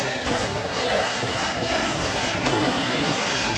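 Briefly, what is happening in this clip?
Wind rushing over the microphone and the whine of a Sur-Ron electric dirt bike's motor. The whine wavers up and down in pitch as the bike speeds up and slows.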